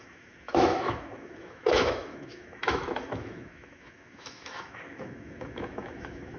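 Three hard plastic knocks about a second apart as the top cover of an iRobot Braava 380t robot mop is pushed down onto its base, then faint rubbing of a tissue over the plastic shell.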